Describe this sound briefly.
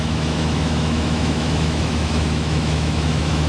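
Piper PA-28-161's four-cylinder Lycoming engine and propeller running steadily in flight, heard inside the cabin with a rush of air.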